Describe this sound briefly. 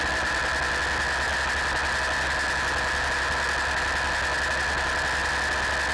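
Gyroplane's engine and propeller running steadily in flight: a constant drone with a high whine and a fast low throb.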